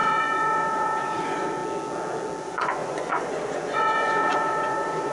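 Chime struck twice, about four seconds apart, each note ringing for about two seconds before fading; two faint clicks come between the strikes.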